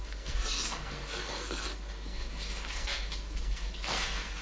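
Close-up eating noises: a man gnawing and chewing meat off a pork rib held in his hands, with a few short, hissy mouth sounds.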